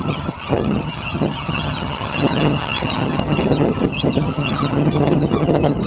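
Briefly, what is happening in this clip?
City street traffic noise, a dense uneven rumble, with repeated short high squeaks or chirps throughout.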